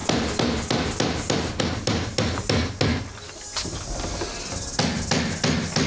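Hammer striking in quick, evenly spaced blows, about three a second: a run of a dozen or so, a pause of about two seconds, then another run.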